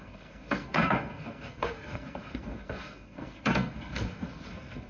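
Plastic water bottle flipped and knocking down hard on a tabletop about a second in, then clattering as it tips over; another sharp knock on the table near the end.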